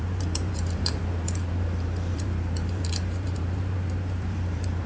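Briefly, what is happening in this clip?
Scattered clicks and clatter of small plastic mouse parts and a metal pick being handled as a Logitech G604 gaming mouse is taken apart.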